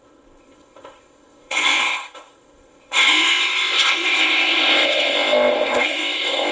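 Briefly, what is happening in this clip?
Oster 250-watt immersion (stick) blender whipping raw eggs in a plastic measuring cup.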